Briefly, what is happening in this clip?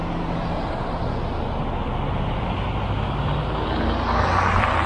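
Car driving slowly on a city street: steady engine and tyre rumble.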